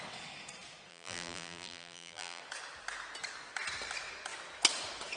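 Badminton rackets striking a shuttlecock in a fast doubles rally: a string of sharp hits, one every half second to a second, the hardest about four and a half seconds in, echoing in a large sports hall. Short shoe squeaks on the court floor are heard between the hits.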